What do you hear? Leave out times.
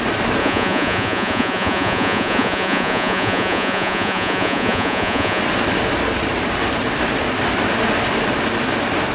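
Heavy thunderstorm rain pouring steadily, a dense, even hiss of downpour with no breaks.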